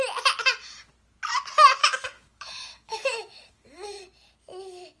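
A toddler laughing in a few high-pitched bursts during the first three seconds, then giving shorter, softer vocal sounds near the end.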